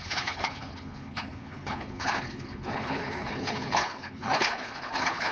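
Truck engine idling steadily, with scattered clicks and short noisy bursts over it.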